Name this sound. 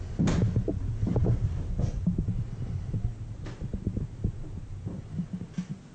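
footsteps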